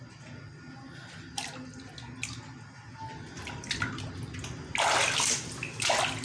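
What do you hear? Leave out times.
Water in a small walled fish pond.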